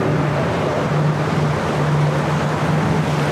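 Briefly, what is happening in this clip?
Triple outboard motors of a center-console boat running at speed, a steady low drone over the rush of spray, wake and breaking surf.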